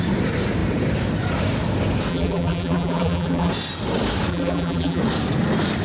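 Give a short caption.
Freight train cars, covered hoppers and boxcars, rolling past at close range: a steady rumble and clatter of steel wheels on the rails, with a couple of brief high screeches.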